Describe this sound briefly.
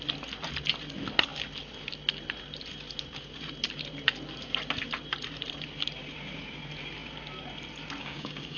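Hands rubbing a thick curd-and-lemon masala marinade into raw chicken in a steel plate: wet squelching and smacking with irregular sharp clicks as fingers hit the metal, over a steady low hum.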